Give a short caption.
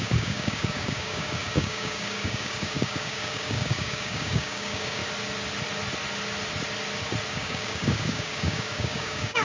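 Electric standing fan running with a steady whir and faint hum, with irregular soft low thumps throughout.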